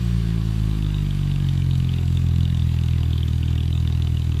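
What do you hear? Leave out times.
Fifth-generation Chevrolet Camaro RS 3.6-litre V6 through an MBRP XP Series 3-inch cat-back exhaust, idling steadily.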